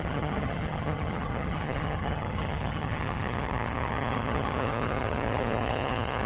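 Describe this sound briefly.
Boeing 757-204's Rolls-Royce RB211 turbofans at takeoff thrust during the takeoff roll: a loud, steady jet roar. Its hiss dulls as the airliner moves away down the runway, leaving a low rumble.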